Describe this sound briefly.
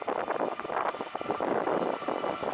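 NS double-deck InterCity train approaching and passing close by.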